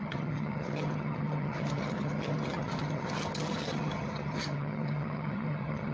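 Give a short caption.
Packaging and a plastic device casing being handled: a box slid open and the hard plastic case picked up and turned, giving a scattering of sharp clicks and taps over a steady low hum.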